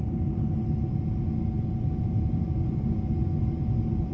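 Airliner cabin noise in flight: a steady low rush of engines and airflow, with a faint steady hum above it.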